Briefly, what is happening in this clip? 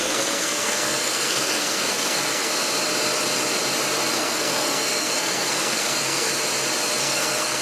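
Housmile handheld UV-C vacuum cleaner switched on.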